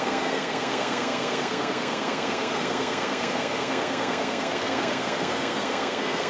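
Steady whooshing noise with a low, even hum from a running machine, with no change in pitch or level.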